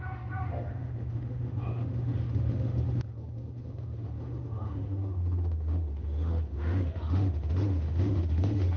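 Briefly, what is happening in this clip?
Race car engine revving hard.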